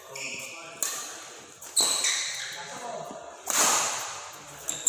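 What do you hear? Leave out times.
Badminton doubles rally: rackets striking the shuttlecock and players' feet landing on the court give a run of sharp hits and thuds, mixed with players' voices calling out.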